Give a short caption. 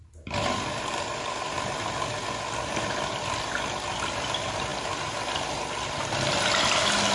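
Electric hand mixer running, its twin beaters whipping vegetable cream in a plastic bowl.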